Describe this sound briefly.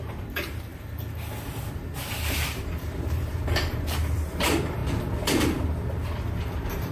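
Engine hoist (cherry picker) on casters being pushed across the shop floor, loaded with the sheet-metal front clip of a 1949 Chevy 3100. It makes a low, steady rolling rumble with scattered knocks and clanks.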